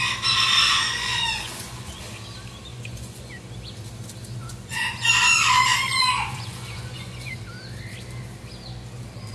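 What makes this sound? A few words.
rooster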